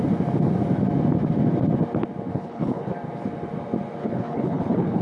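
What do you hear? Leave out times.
Long container freight train rolling past close by: a steady rumble of wagon wheels on the rails with a few steady whining tones over it, and a few sharp clicks from the wheels.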